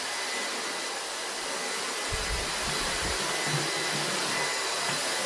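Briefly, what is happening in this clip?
Vorwerk Kobold upright vacuum cleaner with its EB370 electric brush head running steadily.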